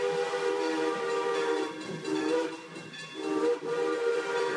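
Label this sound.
steam locomotive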